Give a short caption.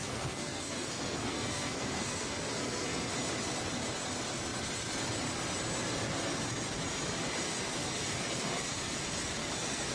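P-51D Mustang's Packard Merlin V-12 engine idling on the ground, its propeller turning slowly, a steady running sound.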